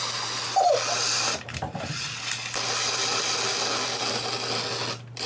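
Aerosol silly string spraying in long, steady hissing spurts. It stops a little past a second in and resumes about a second later, then breaks off briefly near the end before starting again.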